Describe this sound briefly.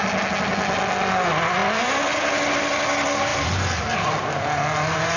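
Turbocharged Honda K-series four-cylinder in a Civic hatchback, first heard from inside the cabin, its revs wavering at the line.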